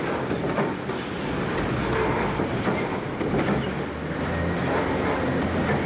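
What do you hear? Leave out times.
Core veneer composer machine running: a loud, steady mechanical din with frequent short clattering knocks as veneer is fed through, and a faint high whine that comes and goes.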